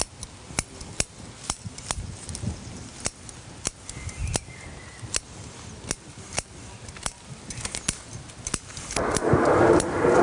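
Bonsai pruning scissors snipping twigs and shoots off a Japanese maple: about fifteen short, crisp cuts at an uneven pace, one or two a second. A louder rushing noise comes up near the end.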